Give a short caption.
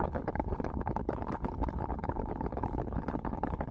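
Mountain bike rolling off from a standstill on a dirt and gravel road.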